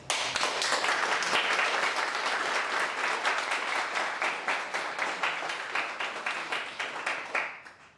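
Audience applauding, the many claps starting abruptly and dying away near the end.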